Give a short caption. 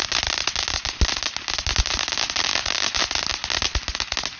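A multi-tube ground fountain firework firing its third tube: a hiss of spraying sparks with dense crackling and occasional sharper pops throughout.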